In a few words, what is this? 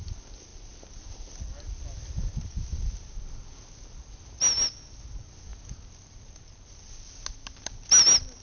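whistle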